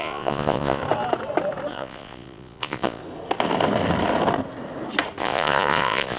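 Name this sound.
skateboard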